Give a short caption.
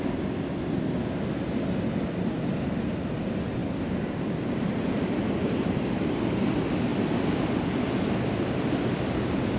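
Sea surf on the rocks with a steady wash of noise.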